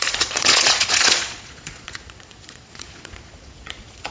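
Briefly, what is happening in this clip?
Thin clear plastic zip bags crinkling and crackling as they are pulled and peeled off lumps of soft clay, in two long busy stretches.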